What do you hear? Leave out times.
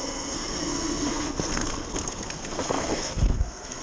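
Sur-Ron electric dirt bike ridden at speed on a dirt trail.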